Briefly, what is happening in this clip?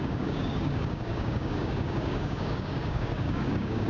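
Suzuki Raider 150R single-cylinder motorcycle engine running at low speed in slow, congested traffic, under a steady low rumble of surrounding vehicles.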